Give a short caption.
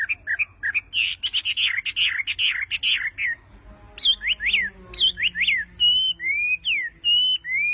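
Chinese hwamei (Garrulax canorus) singing.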